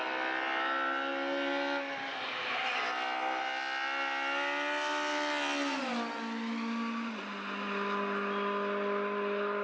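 Renault Clio hillclimb race car at full throttle, the engine note climbing through the revs with a short dip at a gear change about two seconds in. It climbs again, drops sharply as the car passes about five and a half seconds in, then holds a lower, steadier note as it pulls away up the hill.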